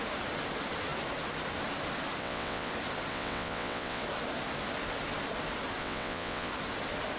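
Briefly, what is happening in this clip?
Steady rain falling, an even hiss that neither rises nor falls.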